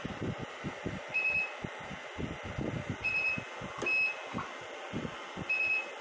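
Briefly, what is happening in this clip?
Handheld battery spot welder with pen probes welding pure nickel strip onto 18650 cells.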